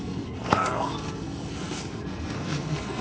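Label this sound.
voice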